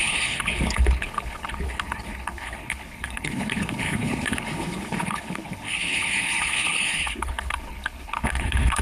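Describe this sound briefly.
Scuba diver breathing through a regulator underwater: a hiss on each breath in.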